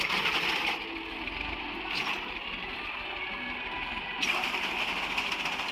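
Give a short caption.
Massey Ferguson 240 tractor's three-cylinder diesel with a straight-through silencer running under load, driving a front-mounted reaper through standing wheat, with a dense rattling clatter.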